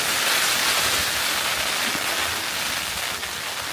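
Heavy rain beating on a tent's flysheet in a gale, heard from inside the tent: a steady hiss that eases a little toward the end.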